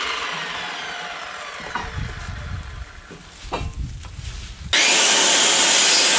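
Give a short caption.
Power saws cutting wood, in three short clips: first a cut over a low, steady engine note.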